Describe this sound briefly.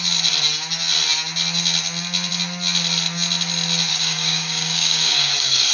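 Small battery-powered DC motor of a homemade mini saw, running with a steady whine.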